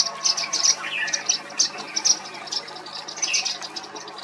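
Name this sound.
silverbill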